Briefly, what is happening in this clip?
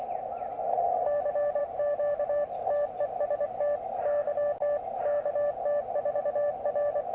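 Elecraft KX2 transceiver receiving on its speaker: band hiss with whistling tones sliding past as the dial is tuned.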